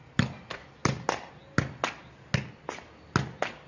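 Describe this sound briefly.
Football being juggled with the feet: a steady run of thuds as foot meets ball.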